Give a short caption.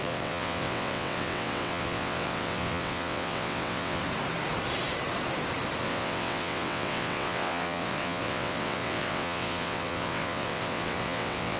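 Steady hiss of heavy rain.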